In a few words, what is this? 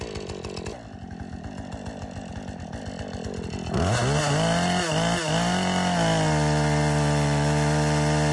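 chainsaw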